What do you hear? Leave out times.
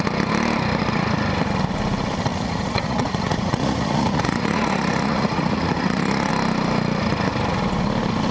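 A quarter midget race car's small engine running steadily and loudly, heard from an onboard camera on the car.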